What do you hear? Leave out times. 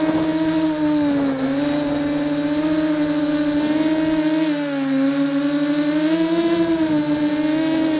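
QAV250 miniquad's brushless motors and propellers whining as heard from its onboard camera, the pitch dipping and rising with the throttle.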